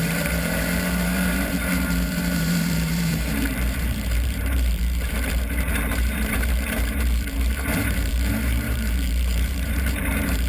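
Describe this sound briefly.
Hobby stock race car's engine heard from inside the cockpit, running hard at racing speed. Its pitch rises and falls as the driver lifts off and gets back on the throttle through the turns, over a heavy low rumble, loud enough to nearly overload the recording.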